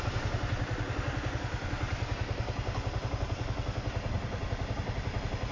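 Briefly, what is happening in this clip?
Yamaha M-Slaz's 155 cc single-cylinder engine running with a steady, rapid pulse.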